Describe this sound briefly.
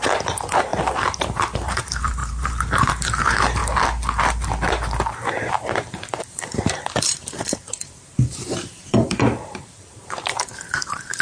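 Edible chalk coated in wet clay paste being bitten and chewed: a quick, irregular run of sharp crunches as the chalk breaks in the mouth.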